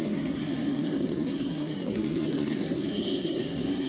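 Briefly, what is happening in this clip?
Whine of a radio-controlled rock crawler's electric motor and gearbox, its pitch rising and falling with the throttle.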